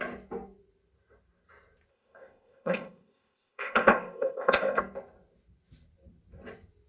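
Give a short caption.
Hand-tool work on a radiator valve.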